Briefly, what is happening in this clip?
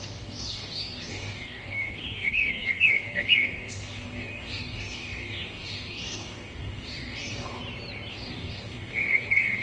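Birds chirping and singing.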